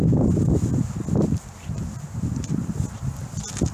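Footsteps on asphalt with a low rumble of wind and handling on the microphone, loudest in the first second and a half, with a sharp knock about one and a half seconds in.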